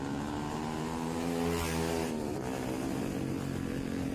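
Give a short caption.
Motorcycle riding noise heard from the rider's seat: the bike's engine running steadily under a constant rumble.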